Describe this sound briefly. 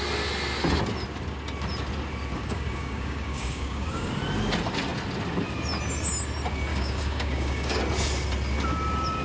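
Automated side-loader garbage truck working its hydraulic arm: the diesel engine runs and revs up and down with rising and falling whines as the arm lifts, dumps and lowers carts, several times over.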